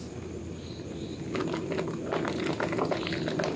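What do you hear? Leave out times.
A red bar of soap being lathered between wet hands: wet squelching and crackling of thick foam.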